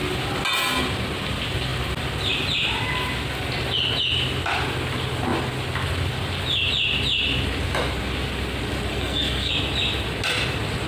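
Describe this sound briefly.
Smoked pork frying and sizzling steadily in an aluminium wok, stirred with a spatula that knocks and scrapes against the pan now and then.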